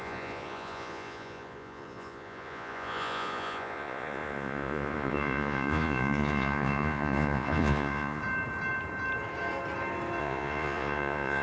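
Approaching Amtrak locomotive's air horn sounding a steady multi-note chord. It comes in about five and a half seconds in and holds, growing fuller as the train nears, over a low rumble that swells.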